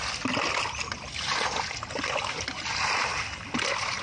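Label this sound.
water splashing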